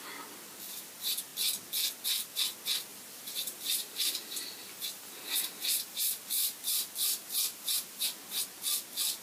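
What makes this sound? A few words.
safety razor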